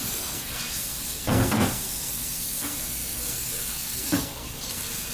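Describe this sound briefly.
Kitchen cooking sounds.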